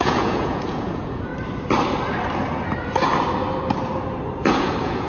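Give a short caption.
Tennis rally: sharp racket strikes on the ball.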